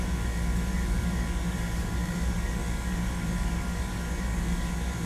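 Steady low electrical hum with a faint even hiss, unchanging throughout; the soldering itself makes no distinct sound.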